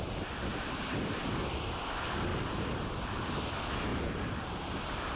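Wind buffeting the microphone in a steady low rumble, with small waves washing on the shore.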